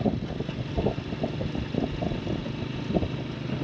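Motorcycle engine running steadily while riding on the road, with short uneven spikes in its low rumble.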